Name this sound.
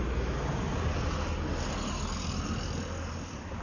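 car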